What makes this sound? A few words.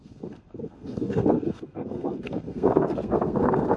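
wind noise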